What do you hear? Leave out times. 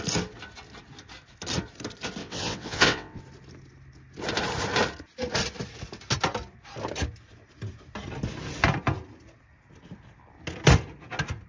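A Pomoly T1 Ultra 3 folding titanium wood stove being unstrapped and unfolded by hand: light metal clanks, scrapes and squeaks of thin titanium panels, with handling noise in between.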